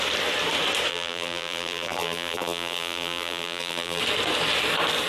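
Oil sizzling in a clay pot as boiled potato pieces are stirred into fried shallots with a wooden spoon, with a few sharp knocks of the spoon against the pot.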